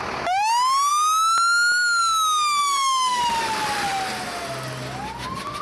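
Fire truck siren wailing: starting about half a second in, its pitch climbs for about a second and a half, sinks slowly for three seconds, then starts climbing again near the end.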